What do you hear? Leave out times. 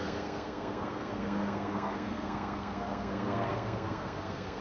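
Engines of display aircraft flying overhead, a steady drone holding one pitch.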